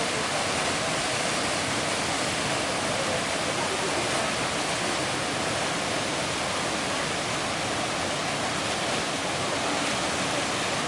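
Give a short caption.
Steady rushing of whitewater in a tidal rapid at flood tide, where a standing wave breaks continuously.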